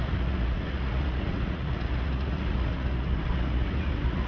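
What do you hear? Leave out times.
Steady, loud rumbling and rushing noise aboard the Great Lakes freighter MV Joseph L. Block as it runs through rough seas, with no single distinct event standing out.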